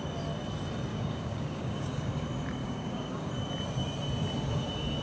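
Articulated low-floor electric tram rolling past on street track: a steady low rumble, with a constant high whine over it.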